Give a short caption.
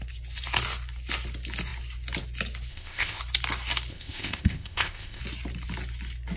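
Dry floral foam shapes coated in hardened comet and cornstarch paste crunching and crumbling as they are snapped and squeezed apart by hand: irregular crisp crackling.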